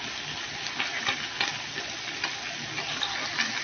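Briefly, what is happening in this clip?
Plastic bag and wax paper crinkling in uneven bursts as raw hamburger patties are handled.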